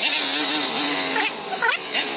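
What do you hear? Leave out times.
Small petrol-engine garden power tool running at high speed, a steady buzzing drone that briefly drops in pitch a couple of times as the throttle eases.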